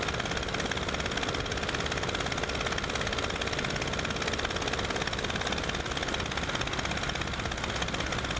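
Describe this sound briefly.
Legal Eagle XL ultralight's small radial engine and propeller running steadily in cruising flight, with wind rushing past the open airframe.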